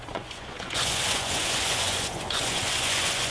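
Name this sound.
wind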